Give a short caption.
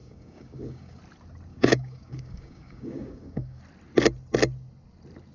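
Sony A7 III shutter firing single frames, about twenty sharp clicks at irregular intervals, several in quick pairs, over a steady low hum.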